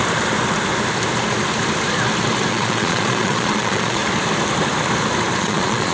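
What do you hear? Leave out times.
Fountain water splashing steadily down over rocks into its pool, an even rushing noise.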